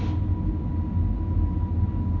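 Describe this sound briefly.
Electric multiple-unit train standing still.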